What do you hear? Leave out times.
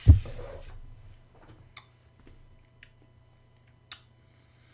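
Movement noise at a desk.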